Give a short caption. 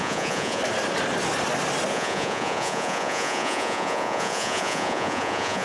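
Container flat wagons of a long freight train rolling past close by: a continuous loud noise of steel wheels on the rails.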